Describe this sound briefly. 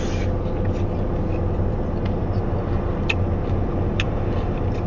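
Steady low hum inside a parked car's cabin.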